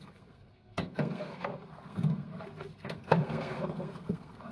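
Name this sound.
voice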